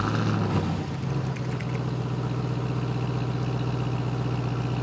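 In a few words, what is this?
truck engine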